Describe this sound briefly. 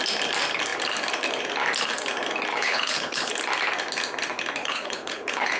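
Many glass marbles rolling through grooved wooden marble-run blocks: a continuous rolling rumble packed with small clicks and clacks as the marbles knock against each other and the wooden walls.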